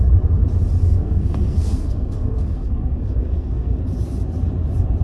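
Steady low rumble of a vehicle in motion, with a faint hiss above it.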